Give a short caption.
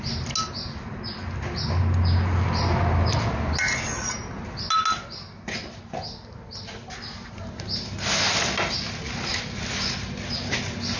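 Metal spoon clinking and scraping against a stainless steel bowl while picking cooked fish flesh off the bones, with a few sharp clinks.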